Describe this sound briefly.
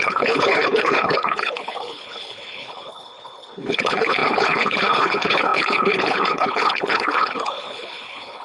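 Scuba regulator exhaling underwater.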